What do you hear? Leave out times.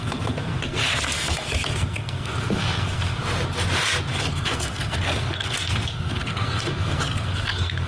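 Plastic bottom case of a laptop being pried off the palm rest by hand: many irregular clicks and small pops as the snap clips let go, with plastic scraping and rubbing, over a steady low hum.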